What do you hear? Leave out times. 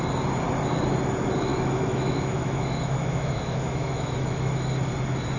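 Steady low rumble, like distant traffic or a train.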